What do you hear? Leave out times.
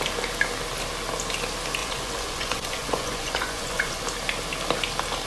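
Batter-coated chicken pieces deep-frying in oil in a wok on a low flame: a steady sizzle dotted with many small crackles and pops.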